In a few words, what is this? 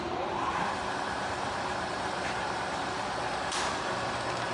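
lathe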